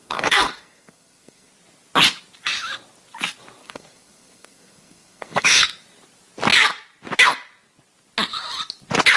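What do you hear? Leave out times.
A small dog, a Chihuahua, giving about eight short, sharp barks, unevenly spaced.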